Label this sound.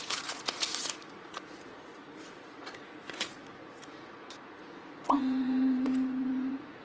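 plastic packaging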